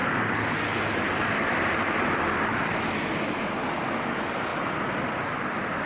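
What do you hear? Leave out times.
Airbus A340-300 on final approach, its four CFM56 engines making a continuous rushing jet noise.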